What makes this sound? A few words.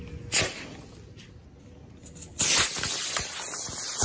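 firework rocket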